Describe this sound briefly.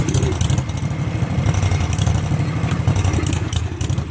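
Rapid Spezial single-axle tractor engine running at a low idle.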